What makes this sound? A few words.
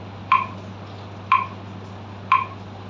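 metronome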